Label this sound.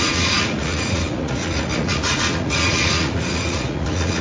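baby cradle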